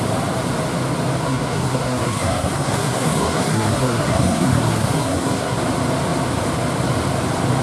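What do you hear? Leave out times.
Heavy surf breaking and washing ashore: a steady, unbroken noise heaviest in the low rumble.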